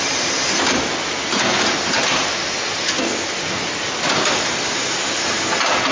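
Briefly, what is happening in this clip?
Automated production-line machinery running.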